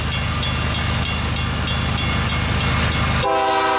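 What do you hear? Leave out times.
Canadian National diesel freight locomotives sounding their air horn for a level crossing.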